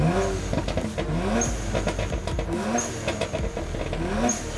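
Car engine blipped up about four times in quick rising revs, with short crackling exhaust pops as the throttle drops between blips; the pops are very subtle.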